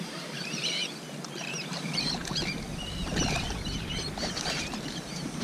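Birds calling in short, wavering high-pitched chirps, repeated again and again over the water, with a low rumble setting in about one and a half seconds in.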